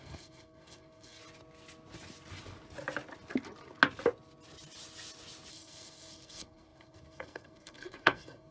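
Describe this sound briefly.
A rag rubbing Danish oil onto a turned willow vase, coming in bouts of soft hissing wipes, with four sharp clicks along the way.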